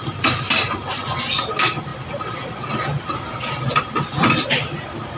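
Wires rustling and a screwdriver clicking and scraping at the terminal block of a small variable frequency drive as the line 1 and line 2 power wires are fastened. Two sharp clicks stand out, about a second and one and a half seconds in, among lighter ticks and rubbing.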